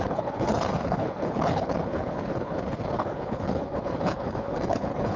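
Suzuki V-Strom 1000 V-twin motorcycle cruising at a steady speed: an even, unbroken rush of wind and road noise with the engine running beneath it.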